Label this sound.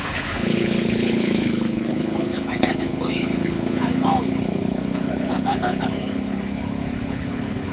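vehicle engine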